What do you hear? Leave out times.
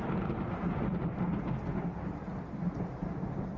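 Thunder.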